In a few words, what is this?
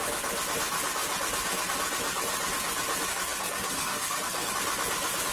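diesel engine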